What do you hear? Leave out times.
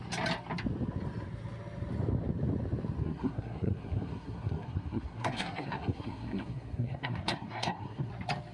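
JCB 3DX backhoe loader's diesel engine running steadily under hydraulic load while the backhoe digs, with scattered metal clanks and knocks from the bucket and arm working soil.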